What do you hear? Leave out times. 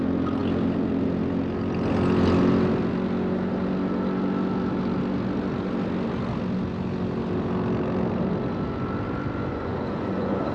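Go-kart engine running at race pace, its pitch rising and falling with the throttle.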